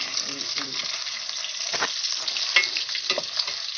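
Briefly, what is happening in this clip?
Fish pieces frying in hot oil in a metal pot, a steady sizzle, with a metal spoon scraping and knocking against the pot a few times as the pieces are turned.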